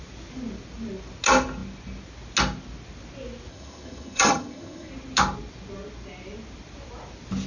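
Four sharp mechanical clicks in two pairs, about a second apart within each pair, with a fainter click near the end.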